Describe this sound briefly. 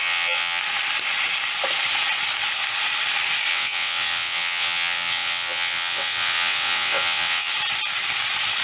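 Beef steaks and sliced shallots frying in a cast-iron skillet over a wood fire.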